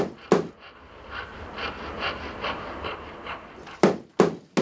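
Heavy rhythmic panting, about two to three breaths a second, broken by loud sharp thumps twice near the start and three times near the end.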